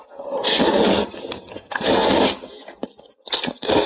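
Three long slurps of luosifen rice noodles drawn up from the soup, with small clicks between them.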